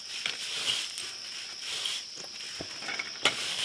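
A long-handled applicator being worked against a concrete block wall, brushing on waterproofing sealer with soft swishing strokes and a couple of sharp knocks, over a steady high drone of insects.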